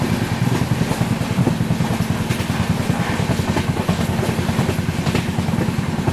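Passenger train running at speed: a steady low rumble with fast, uneven pulsing.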